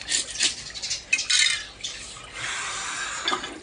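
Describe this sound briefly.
Scales being scraped off a large carp with a blade.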